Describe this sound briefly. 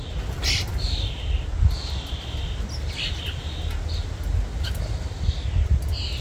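Common starlings calling: many short chirps, whistles and clicks, scattered and overlapping, over a steady low rumble.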